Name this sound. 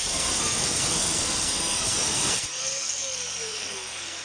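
angle grinder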